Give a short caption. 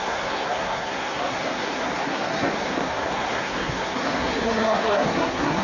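Steady rush of a river flowing over and between boulders.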